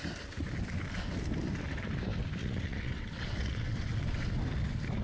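Diamondback Mission 2 mountain bike rattling over a rough, bumpy dirt trail on a fast descent: a steady rumble of tyres with a constant run of small knocks and rattles from the bike, and wind buffeting the microphone.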